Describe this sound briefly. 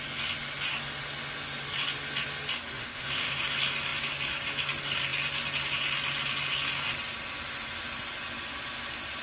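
Oscillating electric toothbrush running with a steady motor hum.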